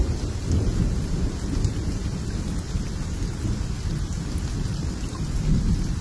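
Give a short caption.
Steady heavy rain with low rumbles of thunder.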